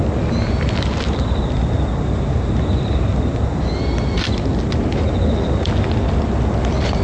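Outdoor park ambience: steady low background noise with faint, high, wavering chirps. Two sharp clicks about midway and a rustle in the grass near the end.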